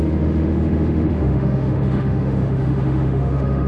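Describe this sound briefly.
Cabin sound of a 2003 Mercedes-Benz O530 Citaro Ü bus under way: the diesel engine pulls through its ZF automatic gearbox.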